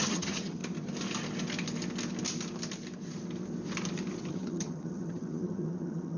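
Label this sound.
plastic bag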